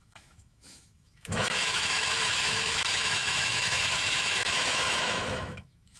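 Homemade coconut grater, a bench grinder motor driving a toothed grater head by V-belt, started up for a test run: it comes on suddenly about a second in, runs steadily at speed for about four seconds, then cuts out and winds down.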